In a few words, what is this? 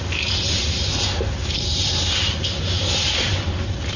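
powder crunching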